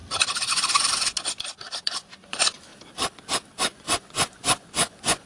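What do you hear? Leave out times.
A hand file rasping back and forth on a small piece of thin brass sheet clamped in a bench vice, in fast, even strokes broken by a few short pauses.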